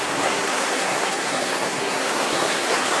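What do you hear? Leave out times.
Mountain river rapids running high after heavy rain: a steady, even rush of white water over rocks.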